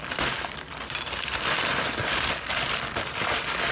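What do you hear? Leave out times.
Plastic bread bag crinkling as it is handled.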